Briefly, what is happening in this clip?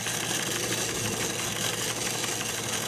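Märklin 4122 toy vertical live steam engine running steadily, its flywheel driving an Arnold tin blacksmith drive model: a fast, even mechanical clatter of rapid repeated strokes.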